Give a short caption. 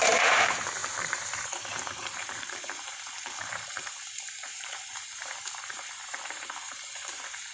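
Curry sauce with tuna roe bubbling in a frying pan, an even simmering hiss with small pops.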